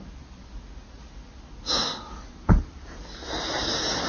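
Soft breathing close to a phone microphone: a short exhale about two seconds in, a single small knock just before three seconds, then a longer, breathy exhale near the end.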